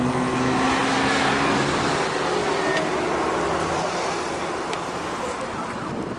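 Subaru Impreza WRX STi's turbocharged flat-four engine working hard through an autocross run, its pitch wavering up and down with throttle. The engine note is strongest early and fades over the second half as the car moves away.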